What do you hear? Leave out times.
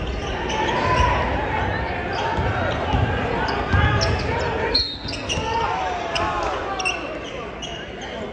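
Live high school basketball game sound in a large gym: a basketball bouncing on the hardwood court with short knocks amid continuous shouting and chatter from players and the crowd.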